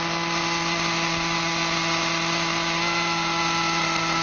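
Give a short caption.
Align T-Rex 90-class radio-controlled helicopter's nitro glow engine running rough at idle.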